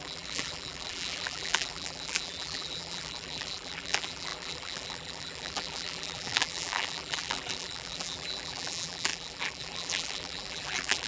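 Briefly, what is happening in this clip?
Steady insect chorus, a continuous high shrill drone, with short sharp snaps and crackles scattered through it.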